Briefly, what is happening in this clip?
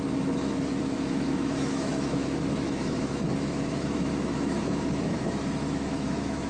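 A 1945 Willys MB jeep's four-cylinder flathead engine running as the jeep drives along, heard from the driver's seat.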